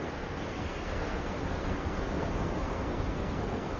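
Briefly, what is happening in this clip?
Sea waves breaking and washing onto the shore.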